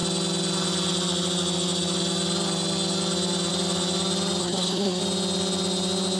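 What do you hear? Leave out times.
Quadcopter's brushless motors and propellers buzzing steadily, heard from the drone's own onboard camera.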